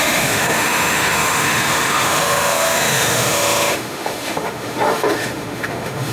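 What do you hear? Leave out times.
Electric dog grooming clipper running with a steady buzz.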